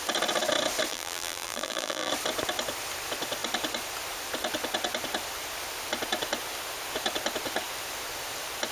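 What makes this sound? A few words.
clicking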